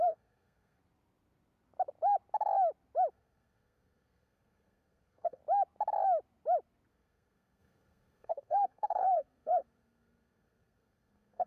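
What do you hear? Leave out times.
Spotted dove cooing.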